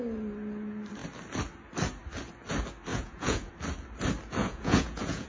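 Domestic cat: a call that slides down in pitch and holds low for about a second, then a run of short, sharp hisses, about three a second.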